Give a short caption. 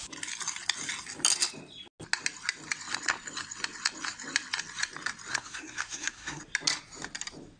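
Mixed vegetables sizzling in a steel pan as they are stirred.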